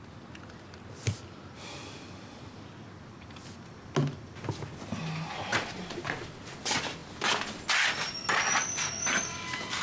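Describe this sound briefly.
A person getting up and moving about a small room. A single click.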